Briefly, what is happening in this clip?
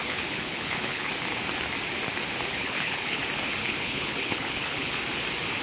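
Muddy floodwater from a debris flow pouring over a roadside retaining wall and rushing across the road: a steady, unbroken rush of water.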